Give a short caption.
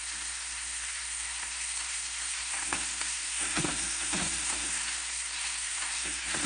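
Diced pork fatback (toicinho) frying in a metal pan, sizzling steadily as its fat renders out. A spoon stirs the pieces, scraping against the pan now and then.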